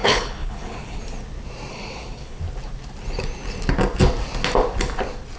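Knife cutting through raw chicken wing joints on a plastic cutting board: scattered faint clicks and taps of the blade, a couple near the start and a cluster in the second half.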